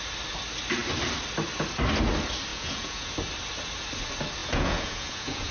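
A refrigerator door and the things inside it being handled: scattered small clicks and knocks, with two heavy thumps, one about two seconds in and another near five seconds.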